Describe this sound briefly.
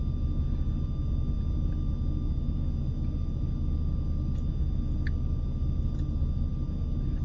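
Steady low hum inside a car cabin.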